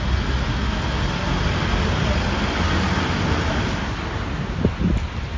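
Road traffic noise: a steady low rumble of vehicles, swelling in the middle as a car goes by.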